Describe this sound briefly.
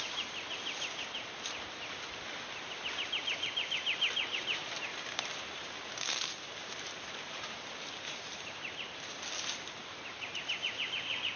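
Leaves and branches of a thorny tree rustling, with sharp cracks now and then, as thin twigs are broken off and pulled away by hand. Short rapid ticking trills recur several times in the background.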